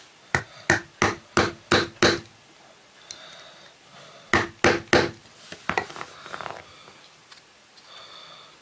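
Soft-faced mallet striking a rivet-setting punch to set a rivet through a leather strap on a metal block: six quick blows about three a second, a pause, then three more, with a couple of lighter taps after.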